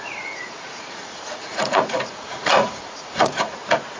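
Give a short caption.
Four sharp knocks and clicks of a hand handling the boot-lid latch and the metal panel around it.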